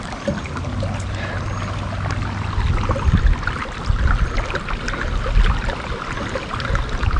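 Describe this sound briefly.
A kayak paddle dipping into calm canal water, with water trickling and lapping along the hull as the boat glides. A low rumble of wind on the microphone runs underneath.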